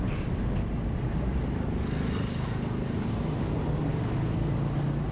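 Steady road traffic noise from passing cars and motorbikes, under a heavy low rumble.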